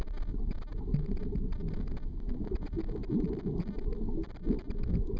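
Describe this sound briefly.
Muffled underwater noise picked up through a camera's waterproof housing.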